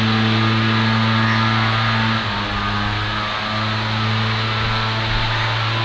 桃米橋, Puli Township - Birdsong
Traffic Sound, Birdsong, Dogs barking, Next to the stream
Puli Township, 桃米巷68號, 29 April 2015